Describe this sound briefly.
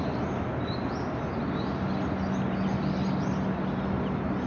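Outdoor harbour ambience: a steady rush of background noise with many small birds chirping throughout.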